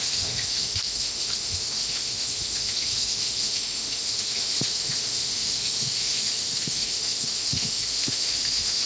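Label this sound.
water spray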